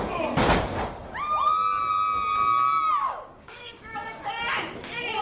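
A single loud thud of an impact in a wrestling ring about half a second in, then a spectator's long, high-pitched yell held for about two seconds that drops in pitch as it ends, followed by scattered crowd voices.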